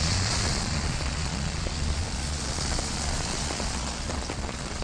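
Wind buffeting the microphone with an uneven low rumble, over the hiss of tyres on a wet street that fades away about a second in.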